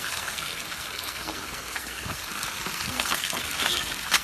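Footsteps of a person walking on a concrete path, faint scattered scuffs and clicks over a steady background hiss, with one sharper click about four seconds in.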